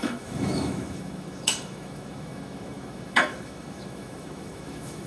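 Window being opened by hand: a short low rubbing slide about half a second in, then two sharp clicks of the frame and fittings, about a second and a half apart.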